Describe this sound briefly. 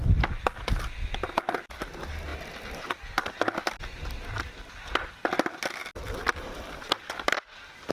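Skateboard on asphalt during kickflip practice: repeated sharp clacks and slaps of the deck and wheels hitting the ground, with stretches of wheels rolling.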